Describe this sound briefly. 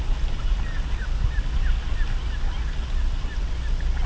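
Steady wind and water noise on a small open boat, mostly a low rumble on the microphone.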